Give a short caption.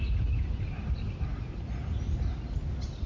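Skateboard wheels rolling over rough, cracked asphalt: a steady low rumble that swells and fades unevenly, with faint bird chirps above it.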